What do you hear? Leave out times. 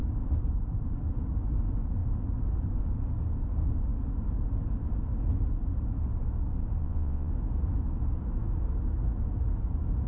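Steady low rumble of a car driving at highway speed: tyre and road noise with the engine underneath, holding even throughout.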